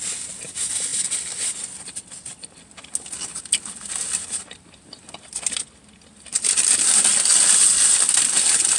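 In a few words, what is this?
paper wrapper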